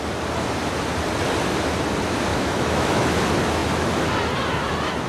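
Sea surf washing, a steady rush of water that swells a little and then eases.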